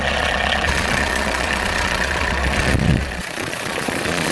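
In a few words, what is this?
sawmill engine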